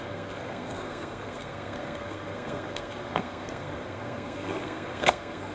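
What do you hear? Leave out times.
Small sharp clicks of handling a plastic filter tip and vape stick as the tip is fitted on.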